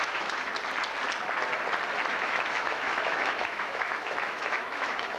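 Audience applauding in a large hall: many hands clapping in a dense, steady patter that eases slightly near the end.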